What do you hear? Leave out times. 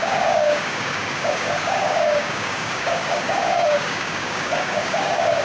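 A caged spotted dove cooing.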